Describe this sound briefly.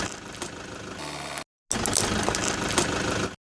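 A car tyre rolling over small plastic objects on gritty asphalt, crushing them with sharp cracks and crunches in four short bursts cut apart by sudden silences.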